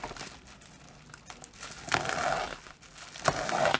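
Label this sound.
bubble wrap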